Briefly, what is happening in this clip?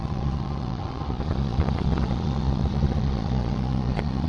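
Royal Enfield Himalayan's single-cylinder engine running steadily while riding, heard close from the bike.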